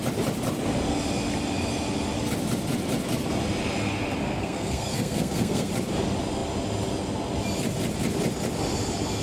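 Automatic carton partition assembling machine running, with a steady mechanical hum and spells of rapid clicking about every two and a half seconds as it works through its cycle.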